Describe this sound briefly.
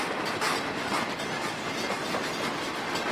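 Freight train cars rolling past at close range: steel wheels clicking over rail joints in a steady clickety-clack over a continuous rumble and rattle.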